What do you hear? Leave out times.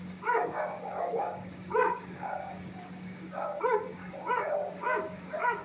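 Dogs barking in an animal shelter kennel.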